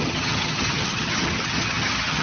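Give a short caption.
Avro Lancaster's four Rolls-Royce Merlin V12 engines idling steadily on the ground, a deep, even propeller-engine drone.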